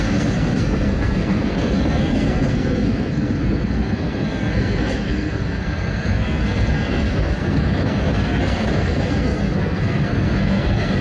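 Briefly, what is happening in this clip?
Freight train of tank cars and covered hopper cars rolling past close by: a steady rumble of steel wheels on rail with clickety-clack over the rail joints.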